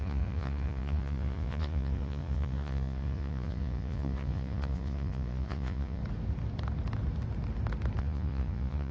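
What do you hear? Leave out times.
Outdoor ambience on a walk: a steady low rumble with many scattered light ticks and taps at irregular intervals.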